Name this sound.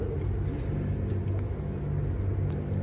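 ferry engine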